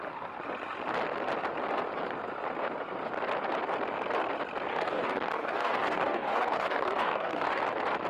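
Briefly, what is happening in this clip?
Vintage Caterpillar crawler tractor's diesel engine running steadily under load as it pulls a trailed plough, with the crack of its exhaust; it grows louder and rougher.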